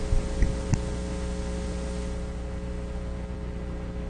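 Low steady mains hum from the microphone and sound system, with a few soft knocks and one sharp click in the first second as the desk microphone is handled.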